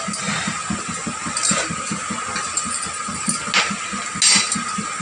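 Steel cooking utensils clinking against a pot: a sharp clink just under four seconds in, then a louder, rattling metal clatter about half a second later, over a faint steady background.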